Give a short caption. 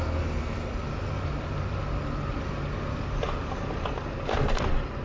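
Motorcycle engine running steadily while riding, heard from on the bike.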